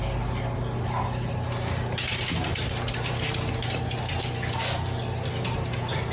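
A small dog's claws clicking on a hardwood floor as it moves about: a quick flurry of clicks about two seconds in, then scattered taps, over a low steady hum.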